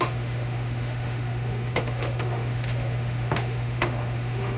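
Metal tongs clicking against a nonstick air fryer basket and the chicken leg quarters in it as the pieces are turned, a few sharp clicks with the loudest just after the start. Faint sizzling of the hot chicken and a steady low hum run underneath.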